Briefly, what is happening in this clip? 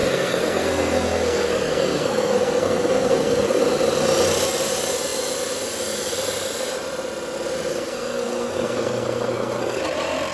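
Abrasive chop saw cutting through perforated square steel tubing, the blade grinding steadily through the metal.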